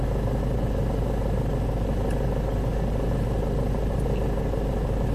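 A 2005 Jeep Liberty CRD's 2.8-litre four-cylinder turbodiesel idling steadily, a constant low hum.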